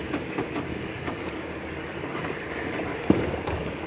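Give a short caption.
A 1935 Ford convertible driving, heard from inside the cabin: steady engine and road noise, with a few short knocks and rattles from the car.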